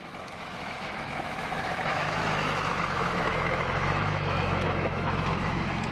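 Blue Bird bus engine running at a steady pace as the bus drives past close by, growing louder as it approaches and loudest about three and a half to four and a half seconds in as it passes.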